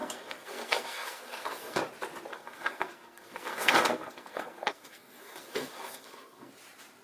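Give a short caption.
Household clutter being pulled out of an under-sink kitchen cabinet: plastic bags rustling, and plastic baskets and containers knocking and scraping, in irregular bursts.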